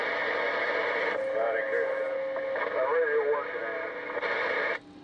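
A CB radio receiving replies to a radio check: distant voices buried in heavy static come through the radio's speaker. The static changes character about one and a half seconds in and cuts off abruptly near the end.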